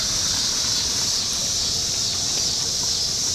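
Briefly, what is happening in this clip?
A rough collie nibbling and crunching kernels off a corn cob held in a person's hands.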